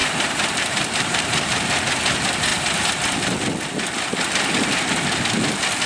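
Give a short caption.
John Deere 620 tractor's two-cylinder engine running steadily as it pulls a John Deere grain binder cutting and tying oats, the binder's mechanism working along with it.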